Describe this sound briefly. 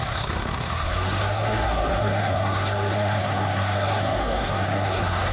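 Swaraj 744 FE 4×4 tractor's three-cylinder diesel engine working under heavy load as the tractor tries to haul a loaded trailer out of deep mud. The engine pulls harder in three long spells, each time with a whine that wavers up and down.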